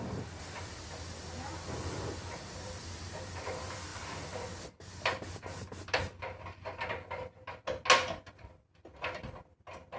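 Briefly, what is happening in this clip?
Hiss of a paint sprayer being sprayed, running for long stretches with a few short breaks.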